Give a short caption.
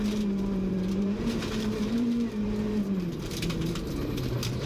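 VW Golf 3 Kit Car rally car engine, heard from inside the cabin, held at steady high revs.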